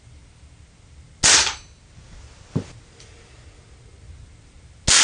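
Two sharp shots from a Crosman American Classic multi-pump pneumatic pellet pistol, about three and a half seconds apart, with pellets striking the plastic alarm keypad. A much fainter click comes between them.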